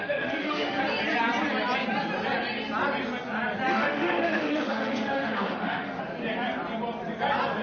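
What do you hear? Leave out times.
Indistinct chatter of many people talking over one another in a large, echoing hall.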